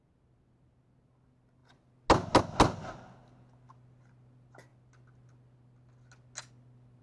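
Three quick pistol shots from a Glock 20 in 10mm Auto, about a quarter second apart, a little over two seconds in, followed by a few faint clicks.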